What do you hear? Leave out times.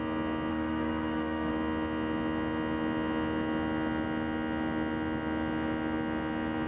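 Airbus A319's CFM56 turbofan engines in flight, heard inside the cabin near the wing: a steady drone made of several held tones over a rushing noise, the strongest a low hum.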